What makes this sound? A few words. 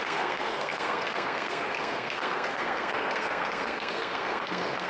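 applause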